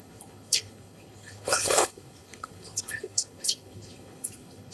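Eating sounds: chewing, with scattered small clicks, and sauced meat being pulled apart by hands in plastic gloves. One louder, longer noisy burst comes about two seconds in.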